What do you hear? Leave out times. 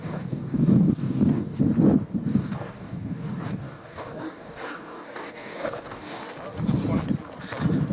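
Footsteps of someone walking over dry desert ground and scrub, uneven soft thuds and rustling, with wind on the microphone and faint, indistinct voices.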